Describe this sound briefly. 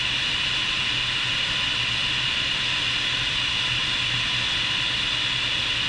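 Bell 430 twin-turbine helicopter running steadily in flight, heard from outside on its wing: an even rush of wind and engine noise with a constant high hum and a low drone underneath.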